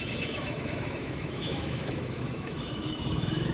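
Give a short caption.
Motorcycle running along a busy town street, with road traffic around it.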